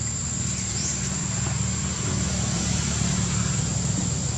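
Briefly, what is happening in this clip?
Steady high-pitched insect drone from crickets, over a low steady mechanical hum like an idling engine.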